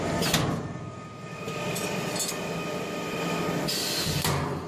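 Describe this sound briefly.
Pneumatic corner fixing machine for HVAC duct work.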